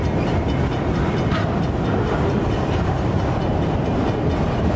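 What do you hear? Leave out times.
Freight train's autorack cars rolling past close by: a steady, loud rumble and clatter of steel wheels on the rails, going on without a break.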